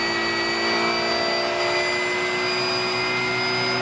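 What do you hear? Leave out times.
Porsche 992 GT3 Cup car's 4.0-litre flat-six racing engine heard inside the cockpit at full throttle, rising in pitch and dropping sharply at each upshift.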